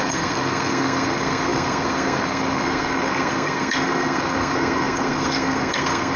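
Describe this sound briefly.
Spiced ivy gourd cooking in a stainless steel kadai, a steady low sizzle with a faint steady hum, broken by sharp clinks of a spoon and lid against the pan.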